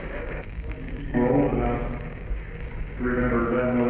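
A man speaking to an audience in short, drawn-out phrases with quieter pauses between them, over a faint crackle and hiss from the record's surface.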